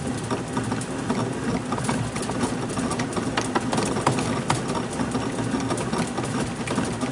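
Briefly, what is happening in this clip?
Hand-operated bat roller working a composite softball bat's barrel between its rollers to break it in.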